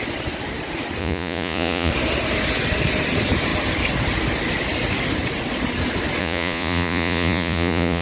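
Steady rumble and hiss of road traffic.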